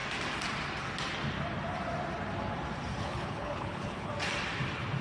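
Ice hockey play in an indoor rink: several sharp clacks of sticks and puck in the first second and a half, then a longer scraping hiss of skates on the ice about four and a half seconds in, over indistinct voices.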